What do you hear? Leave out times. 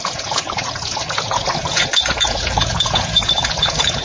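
Chicken stew sloshing and bubbling in a metal pot as it is stirred with a wooden spoon.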